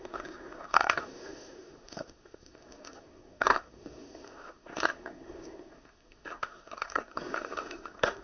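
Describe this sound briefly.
Small cardboard and plastic packaging handled and opened by hand.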